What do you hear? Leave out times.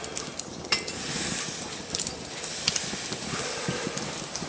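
Twig wood fire burning hard in a small folding box stove (Bushbox LF), crackling with scattered sharp pops over a steady hiss.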